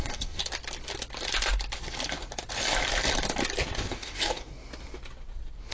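Crinkling and tearing of a trading-card pack's wrapper as it is ripped open and peeled back by hand, in two busy spells with a short lull about one and a half seconds in, tailing off near the end.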